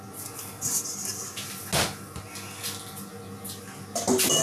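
Kitchen handling on a wooden chopping board. There is one sharp, loud thud about one and a half seconds in, and a short clatter with a brief metallic ring near the end, as the pastry dough ball is set down and the stainless-steel mixing bowl is moved away.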